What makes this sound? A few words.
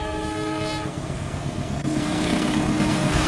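train horn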